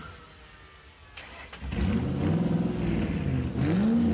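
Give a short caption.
Car engine accelerating hard, revs climbing and dropping with each gear change.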